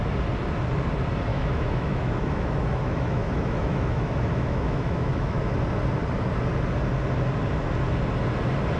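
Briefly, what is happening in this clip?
Steady rush of air around a glider in flight, with a low steady hum underneath.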